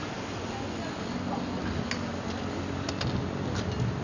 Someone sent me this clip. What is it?
Soundscapes > Urban
Almazora Skate Park
Children playing and skating in Almazora, Castellón.
skate, field-recording, ambience